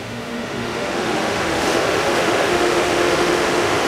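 A big electric fan switched on and spinning up, its rush of air building over the first couple of seconds and then holding steady, with a low steady hum underneath.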